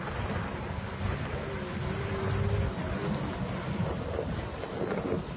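Low rumble of a tourist bus's engine and running gear, with wind buffeting the microphone.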